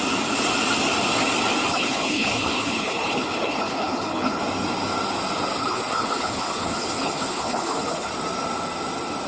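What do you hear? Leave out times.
A South Western Railway electric multiple unit running alongside the platform at close range.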